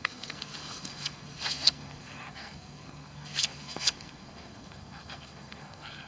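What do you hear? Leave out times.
Welsh terrier puppy tussling with a plush toy on grass: a run of short clicks, scuffles and small knocks.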